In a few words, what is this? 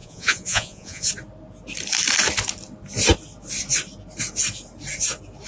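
card pack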